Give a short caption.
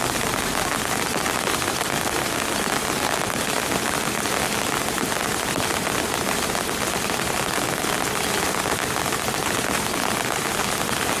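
Steady rain falling, many individual drops ticking sharply through an even hiss.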